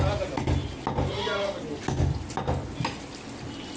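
Heavy butcher's knife chopping goat meat against a wooden chopping block: six sharp chops in two sets of three, about half a second apart, stopping about three seconds in.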